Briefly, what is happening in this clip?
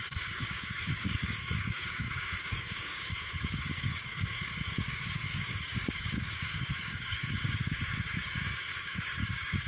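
Steady high-pitched hiss of background noise, with faint irregular low thuds underneath.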